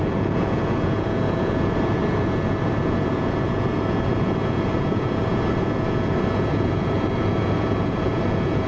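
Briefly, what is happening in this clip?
Helicopter in steady cruise flight heard from inside the cabin: a constant low rotor drone with several steady whining tones over it.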